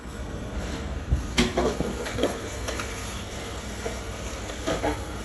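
A few sharp clanks and knocks of metal cooking utensils, some with a brief ring, over a steady low hum.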